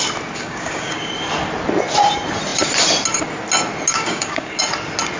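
Metal spoon clinking and scraping on a ceramic plate while eating rice, in irregular light taps and short scrapes, the sharpest clinks coming in the second half.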